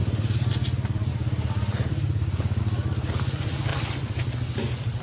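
An engine running steadily, a low even hum with a fast regular pulse, with light rustles and clicks over it.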